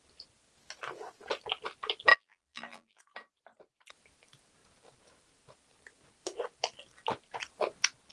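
Close-miked chewing of chewy jjolmyeon noodles: quick wet mouth clicks and smacks in two bouts, the first about half a second in and the second starting past the middle.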